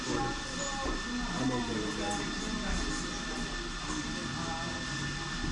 Montreal: Le Cagibi - Le Cagibi
equipment used: PMD660 Portable Solid State Recorder with two Shure 58 Microphones